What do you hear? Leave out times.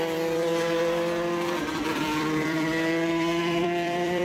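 125cc racing motorcycle engine at full throttle, its pitch climbing and dropping back several times as it goes through the gears.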